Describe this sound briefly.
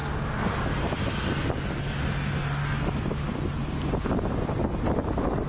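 Wind buffeting the microphone in uneven gusts, over a steady low rumble of city traffic.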